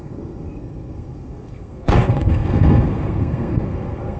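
A firework shell bursting over the sea with one sharp, loud bang about two seconds in, followed by a long rumbling tail that swells again briefly.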